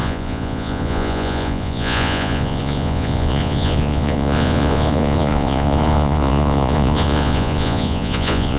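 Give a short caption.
Screwdriver working the negative terminal bolt of a motorcycle battery to disconnect the cable.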